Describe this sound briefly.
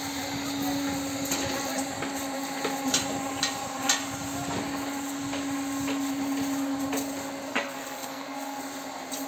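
Construction-site noise: a steady machine hum with irregular sharp knocks.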